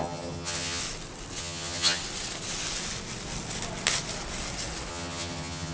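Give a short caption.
Thin plastic packaging crinkling and rustling as hands unwrap a flexible tripod from its bag and cardboard box, with a few short sharp clicks and knocks.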